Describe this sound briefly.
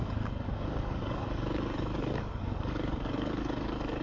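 KTM enduro dirt bike's engine running under way, the revs rising and falling as the rider works the throttle over rough, grassy ground, with a few sharp knocks from the bike.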